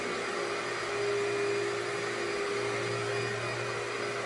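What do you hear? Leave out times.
Commercial upright vacuum cleaner running steadily as it is pushed back and forth over carpet, pulling dry soil out, with a constant low motor hum and a steady higher whine.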